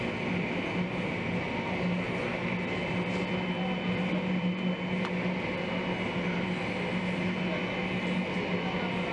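Boeing 777-200ER's GE90-85B engines idling with the aircraft stopped at the gate, heard through terminal window glass. A steady low hum with a thin high whine over it.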